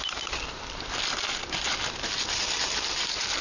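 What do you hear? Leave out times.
Pork ribs sizzling and crackling on a wire grill over charcoal embers, with many small pops and a few light clicks as a plastic spoon bastes the meat.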